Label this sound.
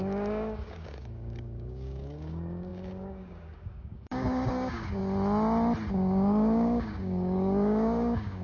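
car engine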